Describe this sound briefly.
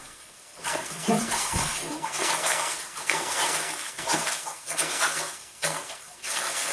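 Water splashing and sloshing in irregular bursts, with scattered knocks among them.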